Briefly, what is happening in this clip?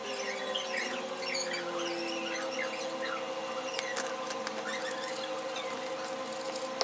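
Colouring strokes on sketchbook paper with a coloured pencil and a marker tip.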